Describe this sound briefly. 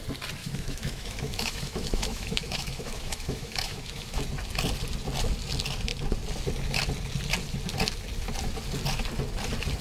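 Rickshaw rattling as it rolls over a rough dirt lane: a dense run of small clicks and knocks over a steady low rumble.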